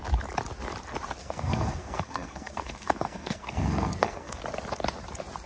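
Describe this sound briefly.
Ridden horses' hooves striking a gravel track in a quick, uneven run of clip-clops as the horses move at pace.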